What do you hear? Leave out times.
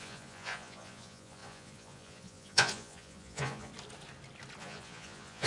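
Metal skimmer and wire strainer working jalebis in a large metal wok: irregular splashes of liquid and scrapes and knocks of metal on the pan.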